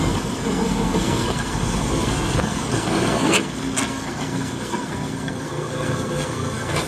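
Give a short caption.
A small metal clink.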